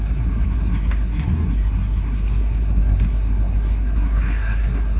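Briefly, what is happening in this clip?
The orange gasser drag car's engine running steadily at low revs without revving, a deep rumble heard from inside the cab as the car starts to roll.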